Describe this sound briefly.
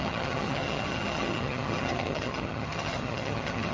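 New Holland TC33D compact tractor's three-cylinder diesel engine running steadily as the tractor drives slowly.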